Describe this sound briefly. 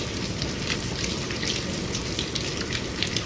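Medium-to-heavy rain falling steadily, with many separate drop hits through an even wash of rain.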